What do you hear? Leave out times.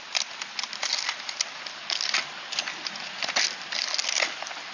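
Irregular clicks and crackling from hands handling the black plastic magazine of a toy Tommy-gun BB gun.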